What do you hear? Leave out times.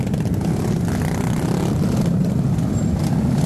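Several gas mini-bike engines, small single-cylinder motors, running together in a pack at low speed with a steady drone.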